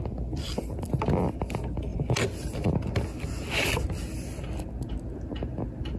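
Irregular knocks and clicks with some rustling, the loudest a single sharp knock about two seconds in.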